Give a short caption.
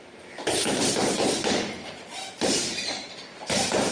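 Strikes landing on a hanging heavy bag.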